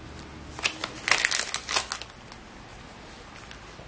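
Trading cards being handled: a run of soft rustles and light flicks of card stock, about one to two seconds in.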